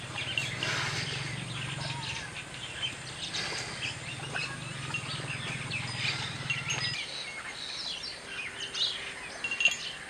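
Birds chirping in many short calls, over a low steady hum that cuts off about six and a half seconds in.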